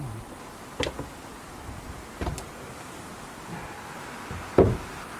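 Wooden knocks as a long wooden plank is handled and set against the timber wall of a shed: three sharp knocks, the loudest about four and a half seconds in.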